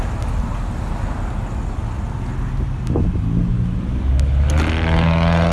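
A road vehicle's engine drawing near and getting louder over the last couple of seconds, over a steady low rumble of street traffic.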